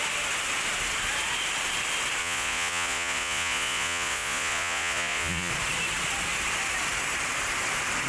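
Heavy rain pouring onto a waterlogged street, a steady dense hiss with no let-up. Short low rumbles come a little past the middle and again near the end.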